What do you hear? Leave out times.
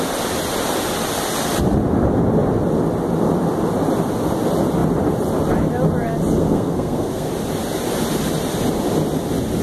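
Heavy rain and gusting wind of a thunderstorm, with wind buffeting the microphone; the loud noise swells and eases with the gusts.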